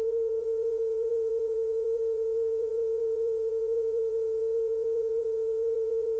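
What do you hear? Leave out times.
Television station test tone played over colour bars after sign-off: a single steady, unbroken mid-pitched tone with faint overtones.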